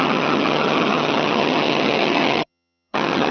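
Steady rushing of a fast river flowing over boulders. It drops out for about half a second near the end, then resumes.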